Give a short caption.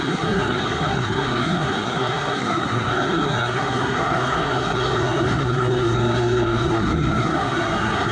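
Kubota M6040 tractor's diesel engine working under load as it pulls a rotary tiller through a muddy rice paddy, its pitch dipping and recovering as the load changes.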